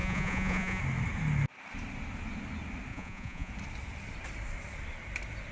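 Steady outdoor background noise with a low rumble and a faint hiss. It breaks off abruptly about one and a half seconds in at an edit and comes back slightly quieter.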